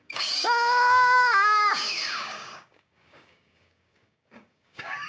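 Small brushless electric motor of an FT Tiny Tutor foam model plane, run up from the transmitter with no propeller fitted: a steady high whine that steps down in pitch and then winds down over about a second. A short burst of a person laughing comes near the end.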